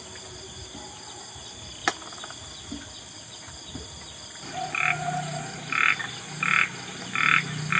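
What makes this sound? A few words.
frog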